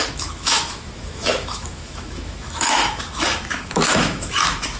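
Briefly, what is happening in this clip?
A person biting and chewing crunchy fried food close to the microphone, with sharp crackling crunches coming in irregular clusters.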